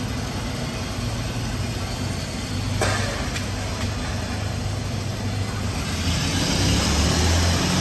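Steady low engine rumble that grows louder over the last few seconds, with a single sharp knock about three seconds in.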